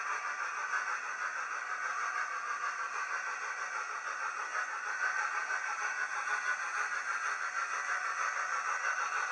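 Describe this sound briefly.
OO gauge model train running on the track.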